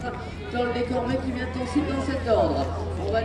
Biarritz, hippodrome des fleurs
hippodrome, course de chevaux, horse race track, horse races
Biarritz, France, 7 July 2010, 20:13